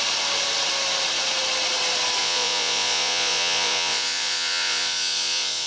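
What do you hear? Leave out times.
Variable-speed angle grinder with a tile-cutting blade running with no load, its motor whine sliding slowly lower as the speed is dialled down to the slower setting wanted for cutting glass mosaic.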